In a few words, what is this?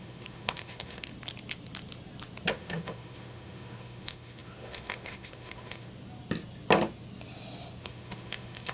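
booster pack wrapper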